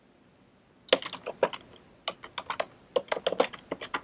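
Typing on a computer keyboard: a quick, irregular run of faint key clicks that starts about a second in.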